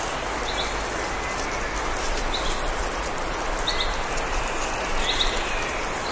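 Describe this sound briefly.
Bees buzzing in a continuous drone.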